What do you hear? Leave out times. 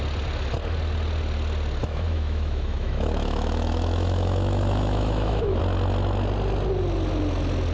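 Chipped John Deere 6230 tractor's turbo-diesel engine running steadily as the tractor drives along.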